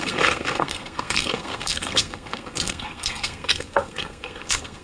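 Close-up chewing and crunching of fried fast food, seasoned curly fries and fried chicken, by two people eating. It is an irregular run of sharp crunches and wet mouth clicks, with a few louder crunches standing out.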